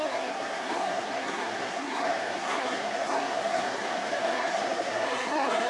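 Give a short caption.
Steady hiss of air conditioning in a shop, with a faint high whine held at one pitch throughout.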